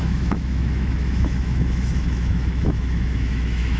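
Road noise heard from inside a moving car: a steady low rumble of engine and tyres, with a few light knocks from the ride.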